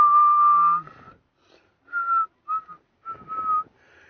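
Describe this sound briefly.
A woman whistling a tune through pursed lips: a run of short notes that step up and down.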